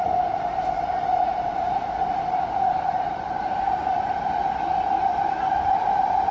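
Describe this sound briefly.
Kawasaki-Sifang C151B metro train's electric traction motors whining, heard inside the carriage.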